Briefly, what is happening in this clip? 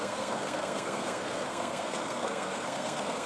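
Steady, even rushing noise like running or splashing water, with no clear pitch and no change throughout.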